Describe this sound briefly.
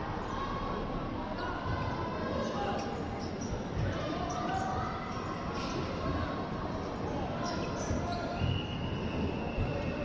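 Dodgeballs bouncing and thudding on a sports hall floor, with players' shouts and chatter throughout, all ringing in a large hall.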